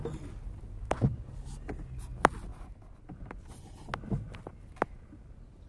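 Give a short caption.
Irregular clicks and light knocks from a 2011 Kia Sportage III's clutch pedal mechanism as the pedal is worked and its rubber stop meets the upper clutch switch plunger.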